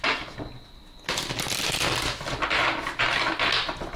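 A deck of tarot cards being shuffled by hand: a dense, rapid papery rattle of cards that starts about a second in and keeps going.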